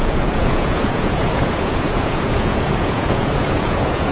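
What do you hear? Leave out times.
Waterfall rushing close by: a steady, unbroken wash of falling water.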